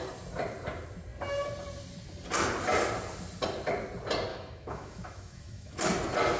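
Antique crawler tractor's engine being cranked and trying to fire after sitting for about 50 years, with sharp irregular pops about every half second to a second, a hiss and a brief squeal, with the throttle held open.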